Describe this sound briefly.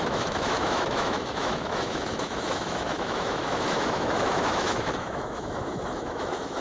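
Passenger train running at speed, heard from a coach window: a steady rush of rail and wheel noise with rapid clatter and wind buffeting the microphone.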